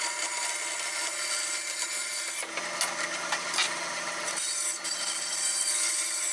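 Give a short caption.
Bandsaw ripping a wooden board lengthwise, the blade cutting steadily through the wood over the running motor.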